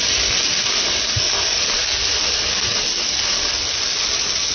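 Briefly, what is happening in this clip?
Boneless chicken leg sizzling steadily in hot fat in a frying pan as its skin is seared to golden brown.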